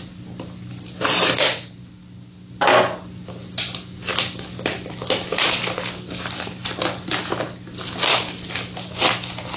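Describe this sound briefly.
Plastic shrink wrap being torn and crinkled off a sealed trading card booster box.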